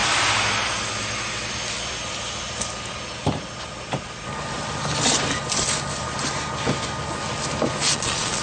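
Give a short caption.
A car drives past on a wet road.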